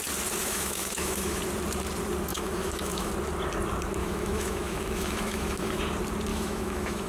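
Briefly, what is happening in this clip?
Bees buzzing steadily around their exposed honeycomb, with scattered small clicks of chewing raw comb.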